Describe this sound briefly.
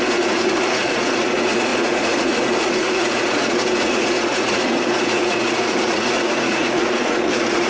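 Railcars of a work train rolling along the track, heard close beside the wheels: a steady rumble of steel wheels on rail with clacking.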